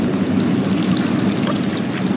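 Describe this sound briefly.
Soft, steady splashing and trickling of water as mallard ducks dabble and dip their bills in the algae-covered shallows to feed, with small scattered drips and clicks.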